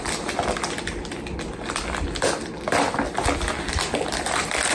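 Packaging crinkling and rustling as a parcel is handled and unwrapped by hand, with two sharp clicks about two and a half and three seconds in.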